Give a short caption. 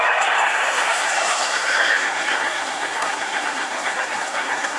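O-scale model train running along the track close by.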